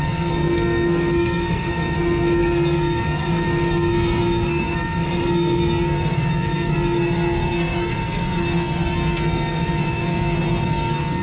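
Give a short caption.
Cabin noise of a taxiing Citilink airliner.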